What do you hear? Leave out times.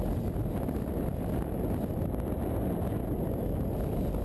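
Wind buffeting a camera's microphone: a loud, steady low rumble with no breaks.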